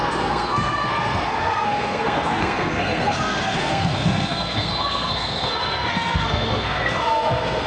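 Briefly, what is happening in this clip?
Basketball game sound in a large gym: many overlapping voices of players and spectators, with a basketball bouncing on the hardwood court.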